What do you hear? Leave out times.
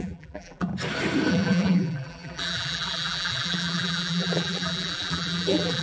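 Clicks and knocks as the bathroom sink's single-lever tap is handled.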